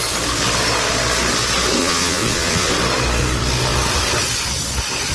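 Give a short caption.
High-pressure plunger-pump car washer running steadily: its water jet hisses, with the motor and pump humming low underneath.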